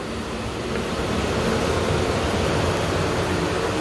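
Steady low rumble and hum inside a stationary airport train car standing with its doors open, with a faint steady tone over it.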